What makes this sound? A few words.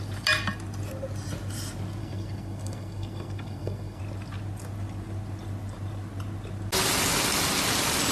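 noise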